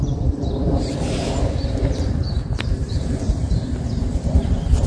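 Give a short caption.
Airbus A320-214's CFM56-5B jet engines rumbling overhead on descent.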